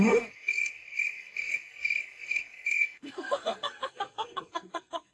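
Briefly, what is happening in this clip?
Cricket chirping.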